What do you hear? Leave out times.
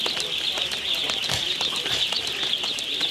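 Many small birds chirping at once in a dense, unbroken chorus, with scattered light clicks.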